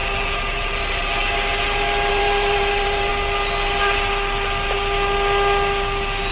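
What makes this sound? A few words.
CD drive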